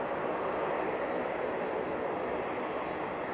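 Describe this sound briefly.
Boeing 767-300 jet engines at taxi power.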